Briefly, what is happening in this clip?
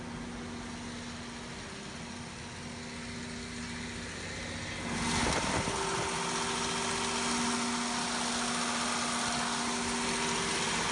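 Scania DC12 inline-six diesel engine of a 350 kVA generator set running at a steady speed: a constant hum with a steady tone.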